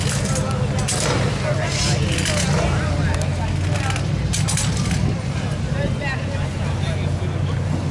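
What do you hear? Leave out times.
A car engine idling steadily, with indistinct voices of people around it and a few light clicks.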